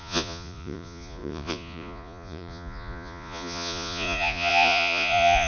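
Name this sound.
rooster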